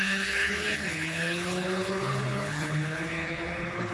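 Two-stroke dirt bike engine with a 46 mm big-bore cylinder kit, revving high and accelerating hard. Its pitch drops sharply at gear changes, about a second in and again around two and a half seconds, and climbs between them.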